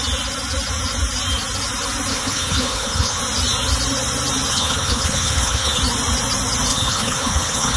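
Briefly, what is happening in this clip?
A large cluster of honey bees buzzing steadily, the dense hum of many wings together.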